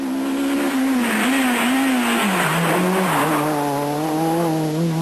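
Renault Clio Maxi Kit Car rally car's engine running hard as the car approaches and passes through a bend. The engine note drops about halfway through and then holds lower, with a rushing hiss in the middle.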